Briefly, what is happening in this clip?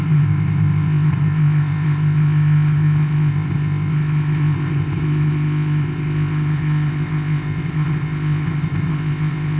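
Engine of an open-cockpit ultralight aircraft droning steadily in level cruise, holding one unchanging pitch.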